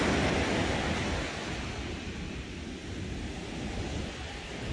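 Ocean surf breaking and washing up a sandy beach, with wind on the microphone; loudest in the first second or so, then easing a little.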